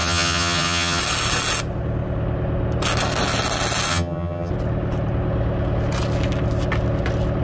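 Stick (arc) welding, tack-welding a steel bracket to temporarily fix a hydraulic cylinder: a loud crackling hiss that stops about one and a half seconds in and starts again a second later for just over a second, then only scattered crackles. A steady low hum runs underneath.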